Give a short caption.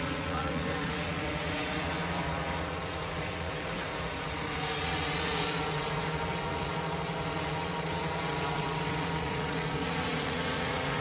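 DJI Matrice 210 quadcopter hovering: the steady buzz of its four rotors.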